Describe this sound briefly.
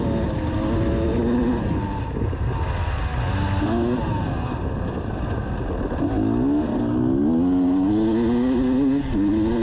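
Dirt bike engine heard onboard, revving hard and shifting up through the gears.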